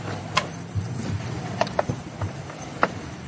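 Wet fishing net being hauled in over a wooden boat's gunwale: scattered knocks, taps and drips as the net and the fish caught in it come aboard, over a low steady hum.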